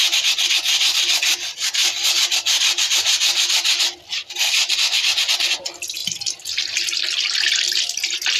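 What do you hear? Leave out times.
Hands scrubbing a soapy plantain corm under a stream of running water, a fast continuous rubbing mixed with water splashing.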